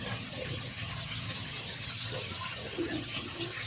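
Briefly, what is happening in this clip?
Tap water running steadily during a cat's bath.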